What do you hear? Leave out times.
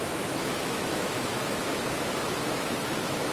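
Rocky stream water rushing steadily over rocks.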